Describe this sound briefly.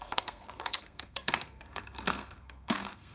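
Glass marbles clicking and clattering on a plastic marble-run track: a quick, irregular run of light clicks.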